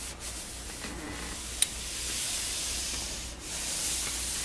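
Iron fitted with a Teflon-coated shoe guard sliding over fabric: a soft hissing rub in long strokes, with a short break about three and a half seconds in.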